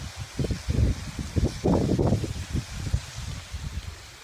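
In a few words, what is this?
wind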